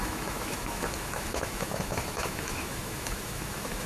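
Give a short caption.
Typing on a computer keyboard.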